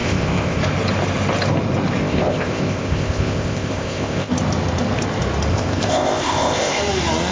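Forklift truck engine running as it drives across the yard, a steady low rumble; over the last couple of seconds the engine note rises and falls as it revs while manoeuvring.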